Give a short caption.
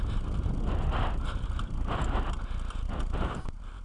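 Wind rumbling on a helmet camera's microphone while a Kona mountain bike rides over rough dirt and grass.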